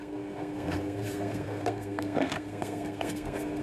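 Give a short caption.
Clear plastic blister packaging being handled, with scattered sharp plastic clicks and knocks, over a steady low hum.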